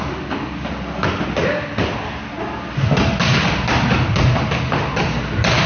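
Boxing gloves striking focus mitts in a pad-work drill: a string of sharp slapping hits at an uneven pace, sparse at first, then coming faster about three seconds in, with the loudest hit near the end.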